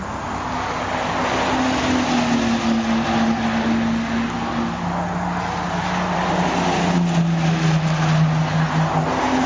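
Sports cars driving past at speed on the race circuit, one after another. Each engine note swells, holds for a few seconds and fades as the car goes by, over steady tyre and wind noise.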